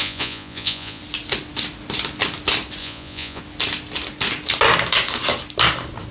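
Tarot cards being shuffled by hand: a run of light, irregular clicks and flicks, with two louder slaps about four and a half and five and a half seconds in.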